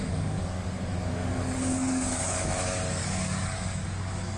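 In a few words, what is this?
car engine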